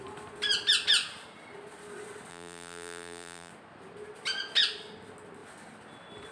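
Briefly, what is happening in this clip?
Pet rose-ringed parakeet squawking harshly in two short bursts.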